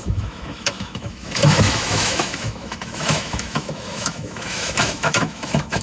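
Hand-worked plastic wiring harness connectors on a car's gateway computer module being wiggled loose: scattered small clicks with a longer rustle about one and a half seconds in and a couple more clicks near the end.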